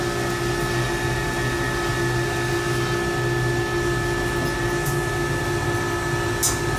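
Steady machine hum made of several constant tones, with one sharp click about six and a half seconds in as the autoclave door's handwheel is turned by hand.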